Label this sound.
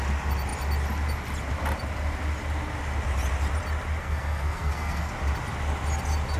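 diesel engine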